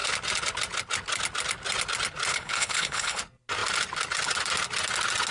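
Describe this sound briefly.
Typewriter keys clacking in rapid, uneven runs of strikes.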